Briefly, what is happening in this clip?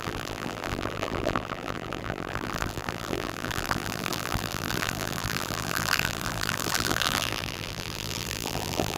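Class 25 diesel locomotive D7612 running with its Sulzer six-cylinder engine working steadily.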